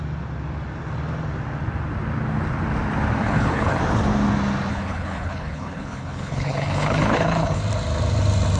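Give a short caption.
A van drives past, its road noise swelling and fading.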